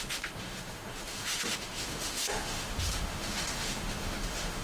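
A kitchen knife slicing napa cabbage on a plastic cutting board, with several sharp strikes of the blade against the board in the first half. From about three seconds in, the cut cabbage is handled and pressed down into a frying pan.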